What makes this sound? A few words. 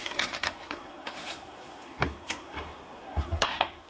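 clicking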